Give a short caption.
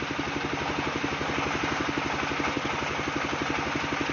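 An engine-driven homemade circular sawmill running steadily while its blade rips a coconut-wood log lengthwise into beams.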